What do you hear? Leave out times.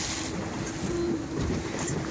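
A boat's engine running with a steady hum, under wind buffeting the microphone and water splashing around the hull.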